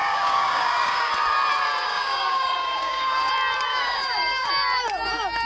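Crowd of young men and boys cheering and shouting together, many voices in long held calls that break into shorter falling ones and die away near the end.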